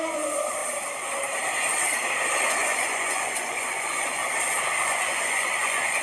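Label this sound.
train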